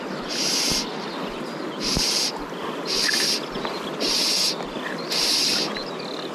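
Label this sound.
animal call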